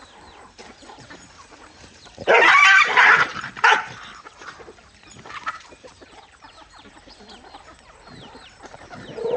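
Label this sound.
dog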